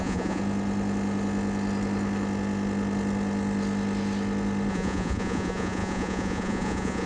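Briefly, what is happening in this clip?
Gaggia Classic espresso machine's vibratory pump switched on with a click and buzzing steadily as it pushes water through the coffee in the portafilter during an espresso shot.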